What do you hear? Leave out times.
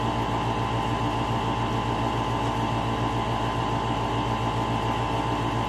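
A steady machine hum, like a running fan, with a constant tone in it and no change in level.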